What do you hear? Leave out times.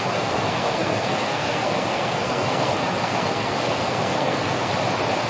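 Steady, even rushing noise of water.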